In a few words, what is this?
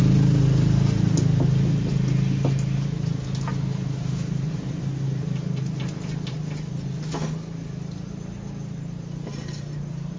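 engine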